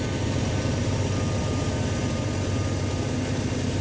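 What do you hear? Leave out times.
Norfolk Southern GE freight locomotive, rebuilt from DC to AC traction, running under way, heard from a car pacing alongside: a steady low rumble with several steady whining tones over it, mixed with road and wind noise.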